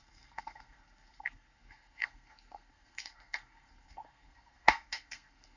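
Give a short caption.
Crinkling and crackling of plastic shrink wrap as it is torn and peeled off a DVD case, with a few sharp plastic clicks.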